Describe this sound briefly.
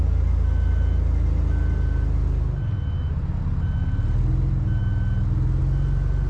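Propane Hyster forklift engine running and revving as it lifts and carries a heavy cable reel, with its reversing alarm beeping steadily in an even rhythm. A few sharp knocks come through.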